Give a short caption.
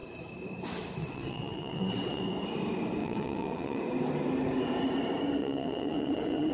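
R160A New York City subway train pulling out of the station.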